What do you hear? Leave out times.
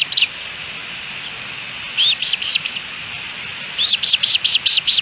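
Osprey calling.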